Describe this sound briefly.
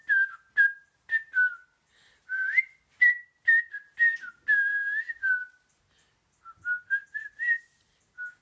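A person whistling a tune: quick short notes in phrases that often step downward, with brief pauses between phrases.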